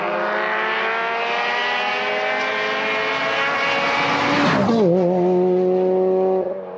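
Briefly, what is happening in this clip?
A car engine revving.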